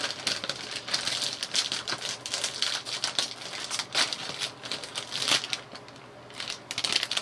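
Shiny foil potato-chip bag being torn open and handled: a dense run of crinkling and crackling with a short lull about five and a half seconds in.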